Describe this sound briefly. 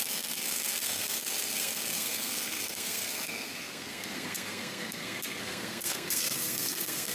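Stick (arc) welding on a crack in a truck's front axle: the arc crackles and hisses steadily, with sharp spatter pops.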